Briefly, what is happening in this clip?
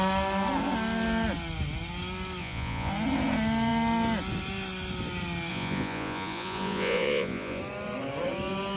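Gas chainsaw running and revving up and down as it cuts through small tree trunks, with cattle mooing alongside.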